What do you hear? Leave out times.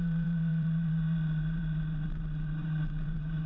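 Honda CBF 600's inline-four engine running under way, heard from a camera mounted on the motorcycle.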